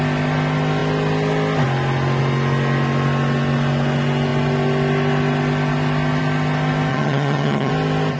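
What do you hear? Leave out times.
Chevrolet Corvette C6.R race car's V8, heard onboard: it slows and drops in pitch into a corner.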